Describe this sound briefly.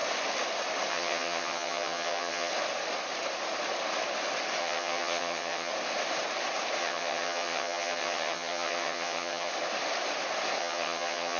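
Water pouring steadily over the rim of a dome-shaped fountain into a pool, a continuous rushing splash.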